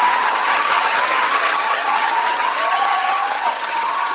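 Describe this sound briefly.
Live audience applauding, with cheers and whoops rising and falling over the clapping.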